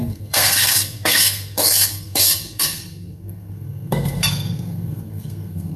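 Spatula scraping stir-fried greens out of a metal wok, five quick scrapes about half a second apart. About four seconds in, a metallic clank with a short ring as the wok is set back down on the gas stove.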